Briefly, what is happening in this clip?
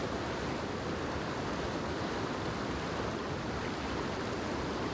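Mountain river water rushing steadily and loudly.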